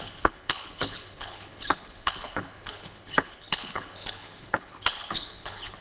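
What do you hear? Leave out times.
Table tennis ball being hit back and forth in a long rally.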